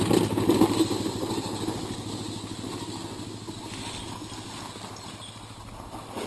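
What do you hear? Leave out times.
125 cc Yamaha trail motorcycle engine running as the bike rides off down a steep dirt trail, fading steadily into the distance.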